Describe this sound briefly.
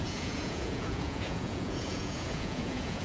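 Freight train of covered hopper cars rolling past: a steady rumble and clatter of steel wheels over the rails, with high-pitched wheel squeal now and then.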